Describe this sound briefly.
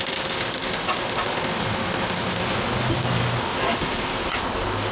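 Green-tea batter sizzling softly in a square ridged nonstick pan, with a spatula scraping under it and rolling it over in a few short strokes, and a few light taps of the spatula on the pan.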